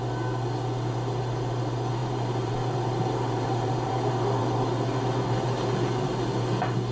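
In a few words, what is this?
background noise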